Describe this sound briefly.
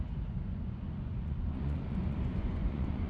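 Interior running noise of an E2 series Shinkansen train in motion: a steady, loud low rumble of wheels, track and air.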